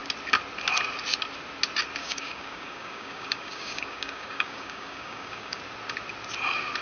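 Vinyl electrical tape peeling off the roll and crackling as it is wrapped around a small USB connector housing, with scattered light clicks of handling. The loudest crackle comes right at the start.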